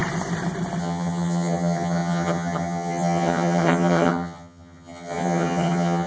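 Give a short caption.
A Chevy K5 Blazer's engine pulls steadily as the truck drives into a mud hole.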